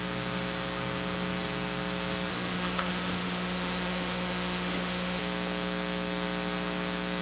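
Steady electrical hum with a faint hiss under it, and a few faint ticks.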